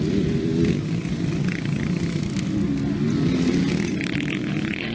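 Several motocross bikes racing through a dirt corner, their engines revving up and down in overlapping pitches as riders accelerate out of the turn.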